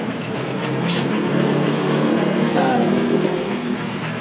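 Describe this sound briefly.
Dogs panting.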